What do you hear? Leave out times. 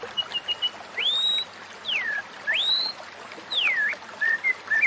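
White-rumped shama singing: runs of varied, quick whistled notes and rising and falling whistles, broken by short pauses.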